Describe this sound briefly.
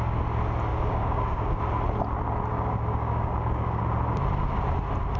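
Exhaust of a Mercedes SL55 AMG's supercharged V8, ECU-tuned with the resonators deleted, heard right at the tailpipes while driving.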